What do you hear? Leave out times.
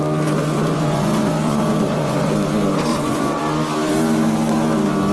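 Echo two-stroke string trimmer running at speed.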